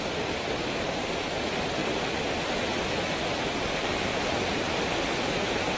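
Steady rushing wind and road noise of a car at speed on a race track, an even hiss with no clear engine note.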